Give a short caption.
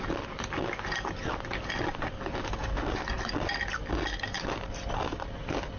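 Ice cubes dusted with matcha powder being bitten and chewed close to the microphone: a fast, continuous run of sharp cracks and crunches.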